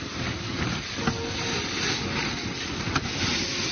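Snow and ice sliding and scraping down the outside of a tarp shelter roof as the tarp is pushed up from inside with a roof snow brush, a steady rushing hiss with the tarp rustling. One sharp tap a little after three seconds in.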